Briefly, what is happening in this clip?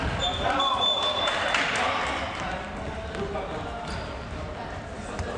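A handball bouncing on a sports-hall court floor amid players' shouts and calls, all echoing in the large hall.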